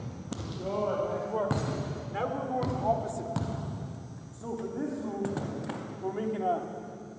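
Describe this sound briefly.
A basketball dribbled repeatedly on a hardwood gym floor, echoing in the large hall, with indistinct voices at times.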